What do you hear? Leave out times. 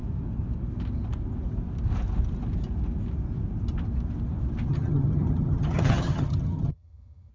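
Cabin noise of an Airbus A340-300 touching down and rolling out on the runway.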